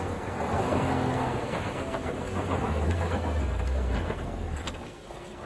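A Suzuki Jimny's 1.5-litre four-cylinder petrol engine labouring under load as the 4x4 claws up a steep gravel slope, its tyres scrabbling and throwing stones and dirt. The engine note shifts and the sound eases off about four and a half seconds in.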